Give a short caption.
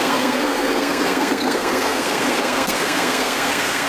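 Busy city street traffic: buses, minibuses and cars running past in a steady, dense mix of engine and road noise.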